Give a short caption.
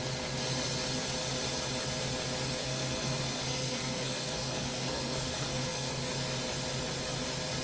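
Hydrogen-oxygen torch flame hissing steadily while it heats a spinning quartz tube on a glass lathe, with the lathe's steady hum underneath.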